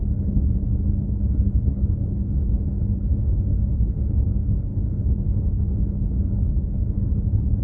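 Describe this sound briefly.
Container ship under way: a steady low rumble of its engine and machinery with a constant hum.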